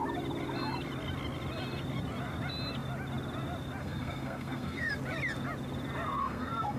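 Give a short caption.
A flock of brolgas calling.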